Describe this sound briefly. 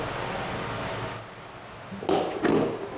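Plastic storage-tub lid being lifted off and set back, giving a run of sharp plastic clacks and knocks.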